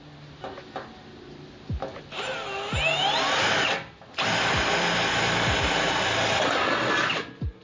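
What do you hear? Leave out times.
Cordless drill boring into a sheet-metal fender panel.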